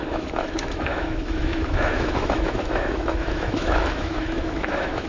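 Mountain bike riding down a dirt trail: wind rushing over the camera microphone and tyres rolling on dirt, with scattered knocks and rattles from the bike and a steady hum underneath.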